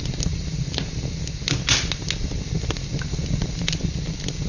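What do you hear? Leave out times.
Wood fire crackling in a fireplace: irregular sharp pops and snaps over a low steady rumble and faint hiss.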